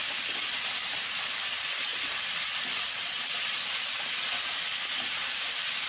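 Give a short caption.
Shredded vegetables and chicken stir-frying in a wok over a high flame: a steady sizzling hiss, with light scraping as two wooden spatulas toss the mixture.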